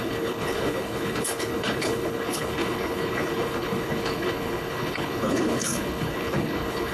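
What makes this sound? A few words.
metal wire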